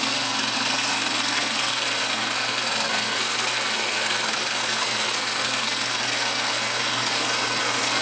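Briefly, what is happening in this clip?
Lodge & Shipley metal lathe running under power from its Dayton 2 HP single-phase electric motor.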